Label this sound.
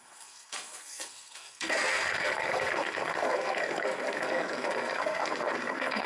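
water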